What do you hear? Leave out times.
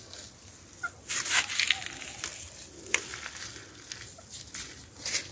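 Domestic hens foraging.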